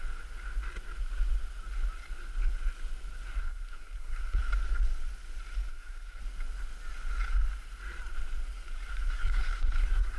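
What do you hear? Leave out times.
Wind buffeting the microphone of a camera moving downhill with skiers.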